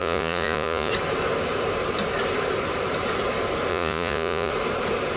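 A spoon stirring thick curry gravy in a metal frying pan, with faint scattered clicks and scrapes against the pan, over a steady rushing hiss.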